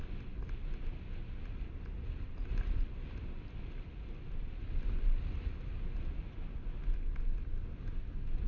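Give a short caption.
Mountain bike rolling down a dirt and rock trail, heard from a helmet-mounted camera: wind buffeting the microphone in uneven gusts over a steady hiss of tyres on dirt, with scattered clicks and rattles from the bike over rocks.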